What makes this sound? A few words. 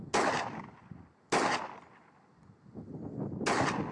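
gunshot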